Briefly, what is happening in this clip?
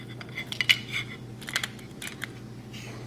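Light metallic clicks and scraping as the parts of a GSG Firefly .22 LR pistol are handled.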